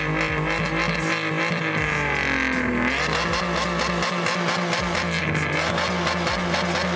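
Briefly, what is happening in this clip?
Alfa Romeo 147's engine running at the twin tailpipes, revs held up and swinging down and up several times.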